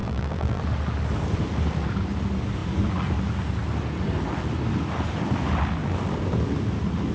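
Pickup truck engine running steadily at low revs while it moves off, with wind rumbling on the microphone.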